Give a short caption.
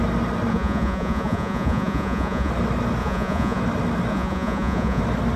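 The 2007 Volvo FM400 dump truck's inline-six diesel engine runs steadily while the hydraulic tipper body is lowered.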